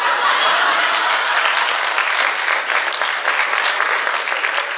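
Theatre audience applauding, breaking out suddenly and thinning out near the end.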